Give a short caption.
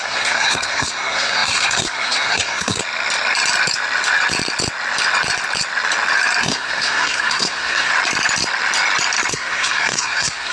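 Band saw blade sharpening machine running: its grinding wheel grinds the blade's teeth with a steady gritty hiss, over a quick, uneven run of sharp mechanical clicks and rattles as the blade is worked tooth by tooth.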